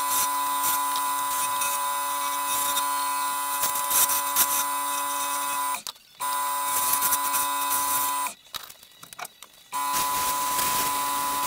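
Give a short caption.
Wood lathe running steadily with a hum and high whine from its motor, and a faint hiss as abrasive paper is held against the spinning ash finial.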